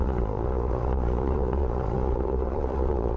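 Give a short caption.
Yamaha WR250 dirt bike's engine running at a steady pitch and level, over a constant low rumble.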